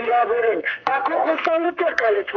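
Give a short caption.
A person talking without pause, the voice thin and cut off in the highs as it sounds over a telephone line.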